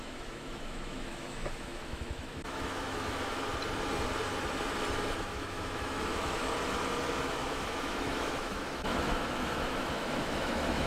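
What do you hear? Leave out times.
Kubota MX5200 tractor's diesel engine running as the tractor drives, heard from the operator's seat.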